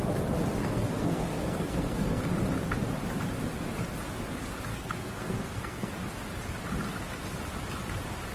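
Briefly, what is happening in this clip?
Steady rain falling, with a long rolling rumble of thunder.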